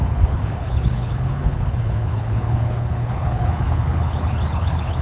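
Pickup truck engine running at low revs with a steady low hum as it slowly reverses a fifth-wheel trailer.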